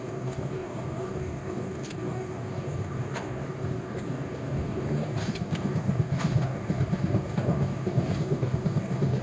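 An engine running at idle with a steady low rumble that turns more uneven and pulsing about halfway through, with a few light metallic clicks.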